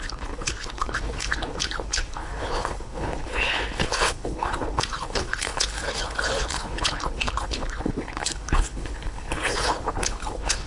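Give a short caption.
A person eating spicy braised duck tongue and neck: chewing and biting, with many sharp, irregular clicks and small crunches.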